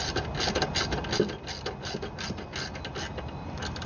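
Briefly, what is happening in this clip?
Socket ratchet clicking as the carburetor mounting bolts on a Briggs and Stratton mower engine are tightened.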